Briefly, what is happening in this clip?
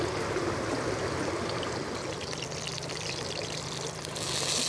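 Shallow stream running over stones.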